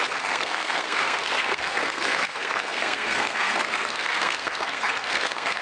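Studio audience applauding, a dense, even clapping of many hands.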